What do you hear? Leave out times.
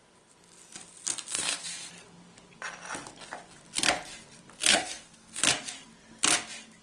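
Kitchen knife slicing an onion into half rings on a plastic cutting board.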